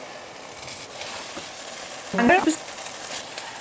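Cubes of tofu sizzling in hot avocado oil in a frying pan preheated on high heat, a faint steady sizzle just after they go in.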